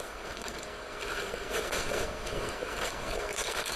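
Crinkling and rustling of crinkle-cut paper shred and packaging as gift items are handled and set into a basket, faint at first and louder in the second half with a few sharp clicks.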